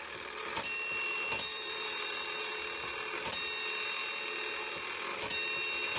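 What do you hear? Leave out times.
1890s Geo. M. Stevens fire station gong, its clockwork-driven hammer striking the brass bell over and over, each stroke ringing on into the next.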